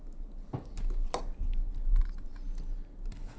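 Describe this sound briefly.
Irregular light clicks and knocks of a utensil against a pot and dish, from handling cooked lamb-stew ingredients as bones are picked out and peeled potatoes put back.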